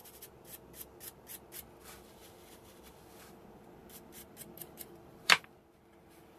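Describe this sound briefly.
Hand cleaning of freshly soldered circuit-board joints: runs of short scratchy strokes, with a few knocks of things handled on a wooden workbench.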